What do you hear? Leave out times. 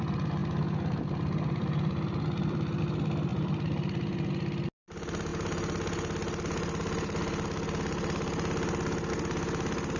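Small river boat's motor running steadily under way, a constant low hum with the wash of water and air.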